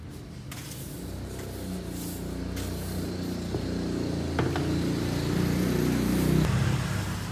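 A motor vehicle's engine running and growing louder over several seconds, then cutting off abruptly near the end.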